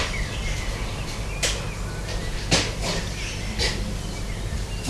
Bugeat, France - WLD 2014 gare de Bugeat
Common countryside birds_Train arrival and departure_Masterstation working on the bell